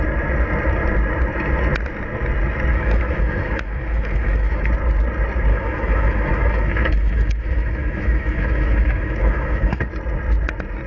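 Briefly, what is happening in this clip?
Rumble from a handlebar-mounted GoPro on a moving bicycle: steady, loud low-pitched noise from wind and road vibration coming through the mount, with a few sharp clicks and rattles as the bike goes over bumps.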